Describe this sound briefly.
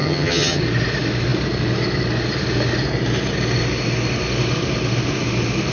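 Steady low machine hum from the steam pressing equipment.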